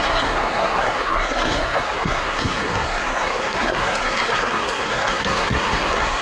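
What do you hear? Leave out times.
River water flowing steadily, with scattered knocks and crunches of footsteps on rocks.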